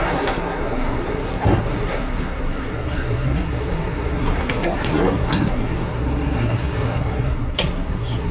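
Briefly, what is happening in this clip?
Liquid pouring and sloshing, a steady rushing sound with scattered small clicks.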